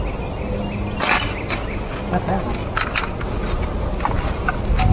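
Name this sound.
air rifle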